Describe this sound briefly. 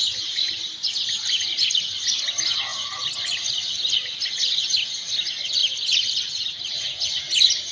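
A chorus of small birds chirping continuously, many short high chirps overlapping.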